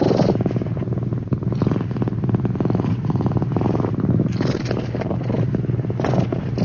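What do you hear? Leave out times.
Domestic cat purring steadily, with several short bursts of paper crinkling as it rubs its head against a brown paper grocery bag.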